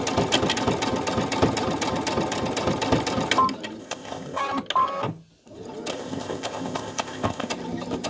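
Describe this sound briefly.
Brother Innov-is V5 computerized sewing machine stitching fleece at a fast, steady rate.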